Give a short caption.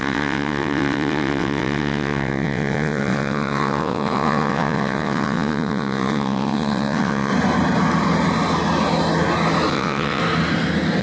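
Road vehicle, most likely a bus, running steadily at highway speed.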